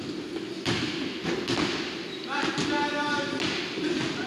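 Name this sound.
basketball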